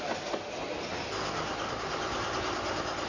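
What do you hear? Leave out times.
MÁV Mk45 narrow-gauge diesel-hydraulic locomotive running under load as it hauls the train, heard from an open-sided carriage together with the steady rumble and clatter of the carriage wheels on the rails.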